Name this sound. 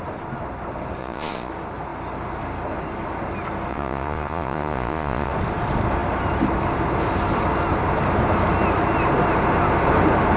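boat engine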